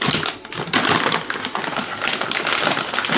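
Small metal bolts and fittings clicking and clattering together as they are handled and tipped out of their packaging, with paper or plastic rustling, in an irregular run of sharp clicks.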